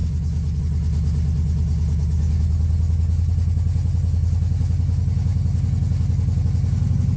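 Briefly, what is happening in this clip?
Carbureted car engine running, its throttle worked by hand at the four-barrel carburetor.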